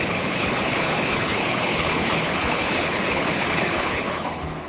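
Tokaido Shinkansen train passing through the station at high speed without stopping: a loud, steady rush of air and wheel noise with a high whine. About three and a half seconds in it begins to fade away.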